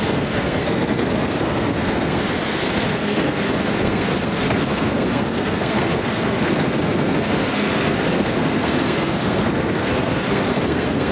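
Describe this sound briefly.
Steady wind rushing over the microphone with a low rumble while riding.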